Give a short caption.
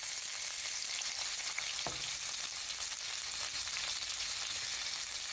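Sliced onions frying in hot oil in a pan, a steady sizzle as they brown, with a couple of sharp clicks.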